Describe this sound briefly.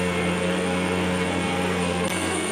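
Steady drone of flight-line machinery at a parked cargo aircraft: a low hum with a thin high whine.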